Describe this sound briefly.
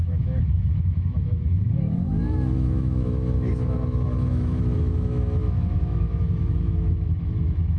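Side-by-side UTV engine running steadily from inside the cab, revving up and easing back down several times.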